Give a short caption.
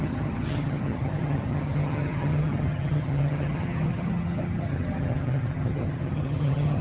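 Street ambience with a steady low rumble and background voices.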